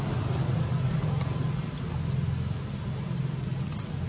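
Steady low rumble of background noise, with a few faint high ticks about three and a half seconds in.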